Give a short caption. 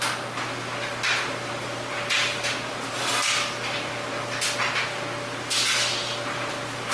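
Clothes dryer running with a steady low hum, its drum tumbling a load of clothes.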